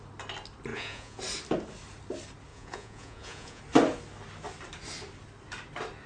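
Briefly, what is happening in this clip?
Knocks and clatters of hard objects being handled.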